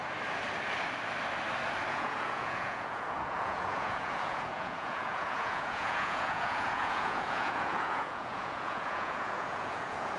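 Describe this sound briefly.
Steady noise of motorway traffic: heavy lorries and cars going by on the dual carriageway, mostly tyre noise on the road surface. It swells and eases as vehicles pass close beneath.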